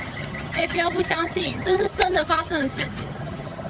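A high-pitched voice speaking indistinctly from about a second in, over a steady background of crickets.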